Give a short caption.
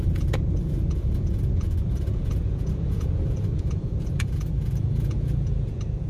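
Car interior while driving: a steady low rumble of engine and road, with scattered light clicks and rattles.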